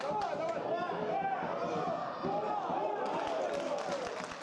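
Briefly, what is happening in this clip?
Several voices shouting and talking over one another at a football match.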